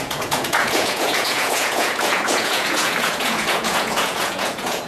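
A small audience clapping, starting all at once and thinning out near the end.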